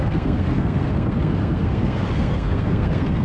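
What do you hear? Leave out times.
Steady wind rush on the microphone of a Honda CBR 125R motorcycle at highway speed, with its single-cylinder engine running and road noise mixed in.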